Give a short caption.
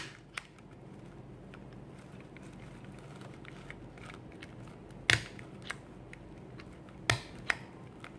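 Small handheld stapler snapping shut through folded fabric petals.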